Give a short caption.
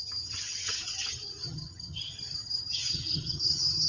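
Insects singing: a continuous high-pitched pulsing trill.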